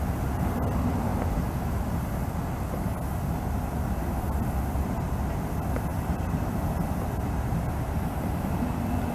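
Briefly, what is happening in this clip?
A train rolling past, a steady rumble of wheels on the rails with no break or change in level.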